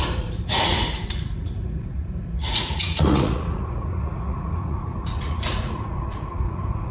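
Propane torch being lit: two short hisses of gas, then it catches with a sharp pop a little under three and a half seconds in and burns with a faint steady whistle.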